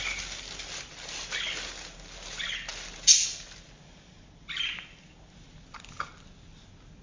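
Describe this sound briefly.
Pet budgerigars chirping, mixed with the crinkle and rustle of a clear plastic bag being handled.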